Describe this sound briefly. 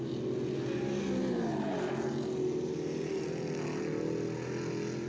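A field of dirt-track modified race cars running laps together, their engines loud and continuous, rising and falling in pitch as the cars accelerate and ease off.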